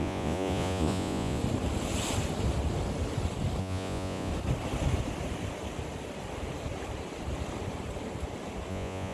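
Sea waves washing against a rocky shore, with wind buffeting the microphone; a wave surges about half a second in.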